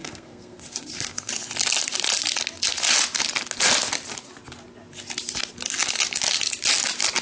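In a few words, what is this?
card pack wrapper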